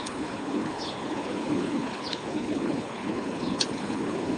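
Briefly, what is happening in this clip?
Bicycle ride heard from a bike-mounted camera: wind buffeting the microphone and tyres rolling on a paved bike lane make a steady, uneven rumble.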